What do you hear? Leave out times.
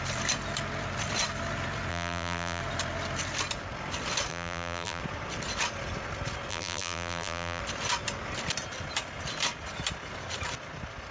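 Tractor engine running steadily while its side-mounted blade hoe works the vineyard soil, with frequent sharp clicks and knocks throughout.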